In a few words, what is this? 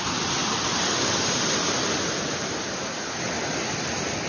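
ocean waves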